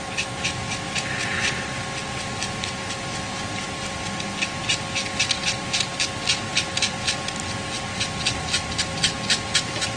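Light rapid ticks from a fine paintbrush dabbing a wash onto the keystones of a model stone arch, about four to five a second from around halfway through, over a faint steady hum.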